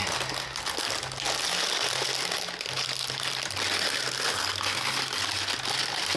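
Duct-taped cardboard box and paper lining being pulled and peeled away by hand: continuous crinkling and rustling of paper and cardboard.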